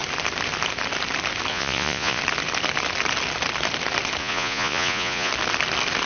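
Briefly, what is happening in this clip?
Heavy rain falling on a road and pavement, a steady hiss.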